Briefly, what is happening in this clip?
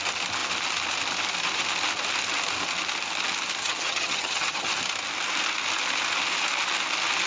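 Hail and heavy rain drumming on a car's roof and windshield, heard from inside the cabin as a dense, steady clatter of many small hits over the car's road noise.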